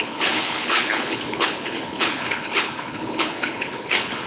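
A person chewing a mouthful of creamy coleslaw with the mouth closed: faint, even, wet clicks a little under two a second.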